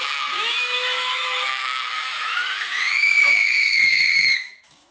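A person's voice making a deliberately annoying noise: one long held tone that slides up about two and a half seconds in to a shrill, piercing squeal, its loudest part, and cuts off suddenly about four and a half seconds in.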